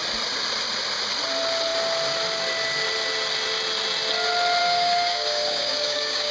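Waterfall pouring into a rock pool: a steady rush of falling water, with a few faint thin held tones over it.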